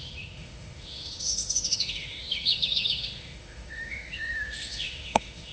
Soundscapes > Nature
20250418 15h00-16h44 - Gergueil forest chemin de boeuf
Subject : One of a few recordings from 10h37 on Friday 2025 04 18, to 03h00 the Saturday. Date YMD : 2025 04 18 Location : Gergueil France. "Chemin de boeuf". GPS = 47.23807497866109, 4.801344050359528 ish. Hardware : Zoom H2n MS mode (decoded in post) Added wind-cover. Weather : Half cloudy, little to no wind until late evening where a small breeze picked up. Processing : Trimmed and Normalized in Audacity.
Gergueil, nature, forret, field-recording, spring, ambience, birds, Forest, windless, 2025, Zoom-H2N, country-side, Bourgogne-Franche-Comte, H2N, ambiance, Rural, April, Mid-side, 21410, Cote-dor, France, MS